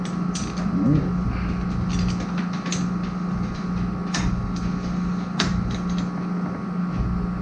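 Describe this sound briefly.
Scattered light clicks and ticks of a threaded air fitting being handled and tightened, over a steady low hum.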